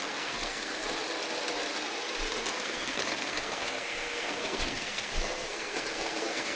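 HO scale model Thomas locomotive running along the track pulling a boxcar: a faint, steady rolling noise of small wheels on rail, with a few light clicks.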